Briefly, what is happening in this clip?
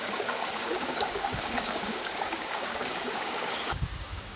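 Shallow rocky stream flowing, a steady rush of water over stones.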